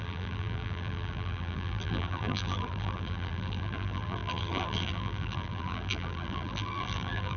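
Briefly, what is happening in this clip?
Komatsu D31P bulldozer's diesel engine running steadily under load as the crawler climbs onto a self-loader truck's tilted bed, with sharp metallic clanks from its steel tracks.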